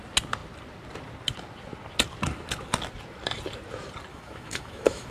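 A person chewing and crunching mouthfuls of frog, with irregular sharp crackles and clicks.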